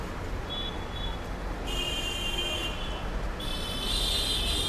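Street traffic noise: a steady low engine rumble, with high-pitched vehicle horns honking in long blasts, one about two seconds in and another from about three and a half seconds on.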